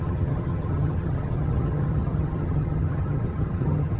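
Steady low rumble of road and tyre noise heard inside a car's cabin while driving at highway speed.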